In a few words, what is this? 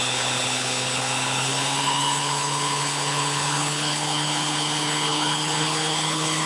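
electric motor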